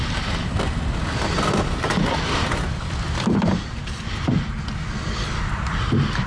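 A wooden oar knocking against the hull of a small aluminium boat while paddling: about five sharp clunks, the loudest a little before the middle, over a steady low rumble.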